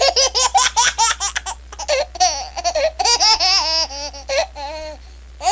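A baby laughing hard: a quick run of short, rapid laughs, then longer high laughs that rise and fall in pitch, over a faint steady low hum.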